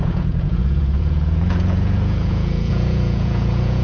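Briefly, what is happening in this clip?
Ford Ka engine pulling the car up a steep dirt track, its pitch rising and falling again and again as the throttle is worked. The engine has a persistent misfire and lacks power: a new fuel pump did not cure it, and a mechanic suspects a bad ignition coil.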